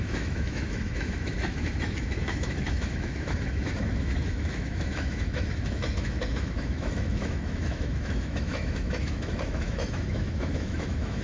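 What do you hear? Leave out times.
Loaded stone-train freight cars rolling steadily past over a grade crossing: a continuous heavy rumble with wheels clicking over the rail joints.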